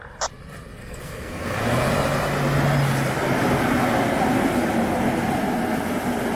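Kia Sorento 4x4 engine revving hard under load as the SUV claws its way up out of a muddy rut, tyres spinning and throwing mud. It swells about one and a half seconds in, holds at full effort, then eases near the end.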